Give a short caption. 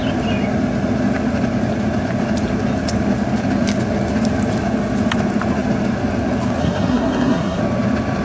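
A steady, even mechanical drone, like a motor or engine running.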